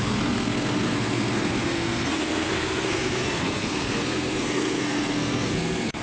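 Touchless car wash machinery (a D&S i5000) running in the wash bay: a loud, steady rush of noise over a low machine hum.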